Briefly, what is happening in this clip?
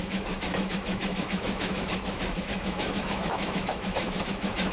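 Steam locomotive 'Spreewald' running uphill: a steady, fast, even churn of exhaust and running-gear clatter over a constant hum.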